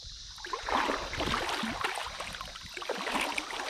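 Shallow creek water splashing and sloshing. It starts about a second in as irregular short splashes that continue.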